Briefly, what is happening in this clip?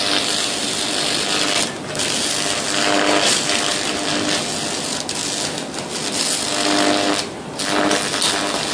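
High-voltage arc from a microwave oven transformer, at about 2000 volts, crackling and sizzling across a microwave's display circuit board, with a steady buzz underneath. The arc cuts out briefly several times and strikes again.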